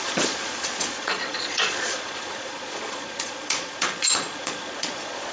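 Scattered light metallic clicks and clinks of a combination wrench fitting onto and working a fuel line nut on a diesel injection pump. The line is being cracked to bleed air from the fuel system. The sharpest clink rings briefly about four seconds in.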